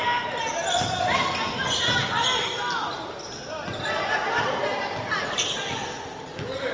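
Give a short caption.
A basketball being dribbled and bounced on a hardwood gym court, with repeated short knocks throughout. Indistinct voices of players and spectators are heard under it.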